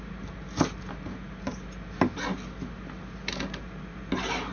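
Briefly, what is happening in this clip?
A kitchen knife slicing an onion on a cutting board.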